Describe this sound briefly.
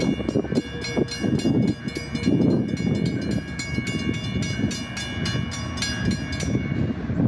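Railroad grade-crossing bell ringing with rapid, evenly spaced dings while the crossing gates rise.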